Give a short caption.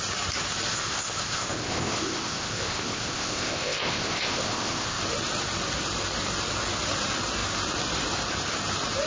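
Sparkler burning with a steady fizzing hiss.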